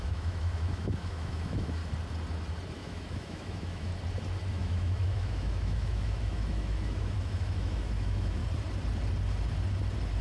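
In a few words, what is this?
diesel locomotive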